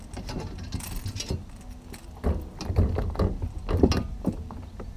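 Irregular knocks, taps and rattles on a bass boat's deck while a small bass is handled and laid on a measuring board, the loudest knocks coming about three to four seconds in.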